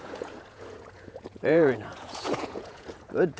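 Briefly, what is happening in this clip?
Water sloshing and swishing as a person wades through knee- to thigh-deep water and retrievers swim alongside.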